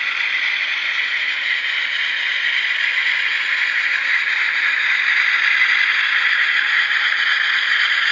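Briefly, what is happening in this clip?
HO-scale model diesel locomotive and passenger cars running over a trestle: a steady whirr of the locomotive's motor and gears with the rattle of wheels on the track.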